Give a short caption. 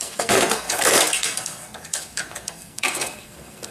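Plastic casing and parts of an HP F2410 all-in-one printer clicking, clattering and knocking irregularly as it is taken apart by hand.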